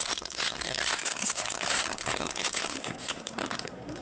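Foil wrapper of a pack of trading cards crinkling and crackling as it is torn open and handled, in a dense run of quick crackles.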